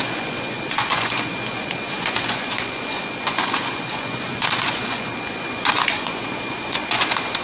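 Plastic layers of a 3x3x3 Rubik's Cube being turned by hand through an eight-move corner cycle (U R U' L' U R' U' L): short, faint clicks and clacks in spaced clusters, one for each quarter turn.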